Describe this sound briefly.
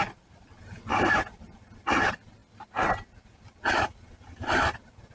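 Round chainsaw file rasping across the cutters of a chainsaw chain as it is sharpened by hand.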